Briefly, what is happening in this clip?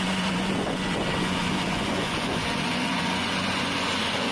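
Hyundai HX360L crawler excavator's diesel engine running under working load, its note dipping and recovering as the hydraulics swing the boom and work the bucket while loading soil into a dump truck, with a few knocks.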